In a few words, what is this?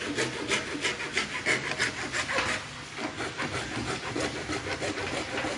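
hand saw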